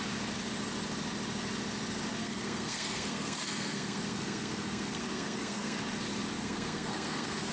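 An engine idling steadily, a constant low hum. Two brief soft rustles come about two and a half and three seconds in.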